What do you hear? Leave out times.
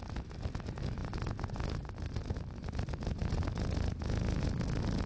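Wind buffeting the microphone of a camera riding on a moving bicycle, a heavy fluttering rumble over road noise.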